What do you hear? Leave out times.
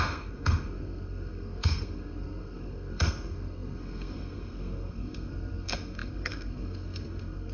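Scattered sharp taps and knocks of eggs being cracked and handled over a plastic measuring jug on a countertop, against faint room tone.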